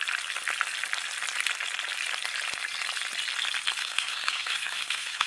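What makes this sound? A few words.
frying food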